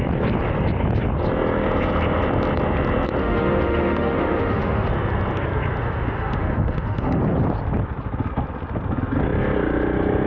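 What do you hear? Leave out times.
Adventure motorcycle engine running while riding a country track, its revs rising and falling with the throttle over a steady rumble of wind and road noise.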